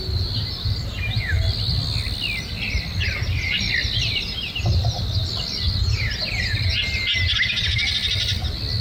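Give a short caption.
Small woodland birds chirping and calling in quick, scattered notes.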